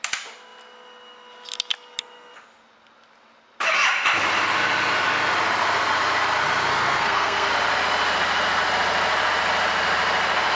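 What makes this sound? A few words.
motorcycle engine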